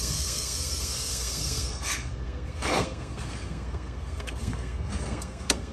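Light metal clicks and taps as bolts and washers are pushed by hand through a steel ATV lift bracket and shock mount, with a brief rustle near the middle. A steady hiss under them cuts off about two seconds in, leaving a low hum.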